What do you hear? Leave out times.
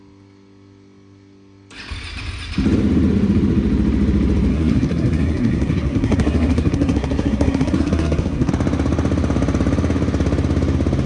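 2019 KTM 690 SMC R's single-cylinder engine cold-started through an FMF 4.1 exhaust and titanium header with no dB-eater or catalytic converter, so it is effectively straight-piped.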